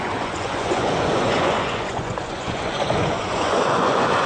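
Small waves breaking and washing over a shingle beach on a calm sea, with one wave swelling louder about four seconds in.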